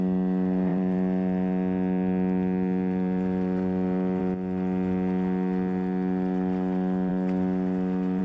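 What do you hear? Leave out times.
Container ship CMA CGM Hydra's whistle sounding one long, steady, low blast with no break, part of a horn signal held for nearly a minute as the ship enters port.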